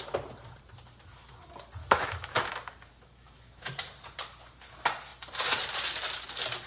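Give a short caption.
Plastic food packaging crinkling and rustling as groceries are handled.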